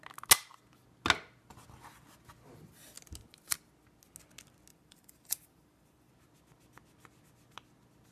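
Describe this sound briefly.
Fingers handling a Samsung Galaxy S7 and a fingernail picking at the heart rate sensor cover on its glass back: scattered sharp clicks and taps.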